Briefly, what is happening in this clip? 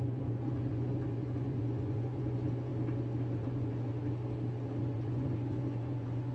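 Direct-drive top-loading washing machine in its spin cycle.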